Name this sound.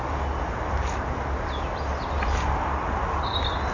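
birds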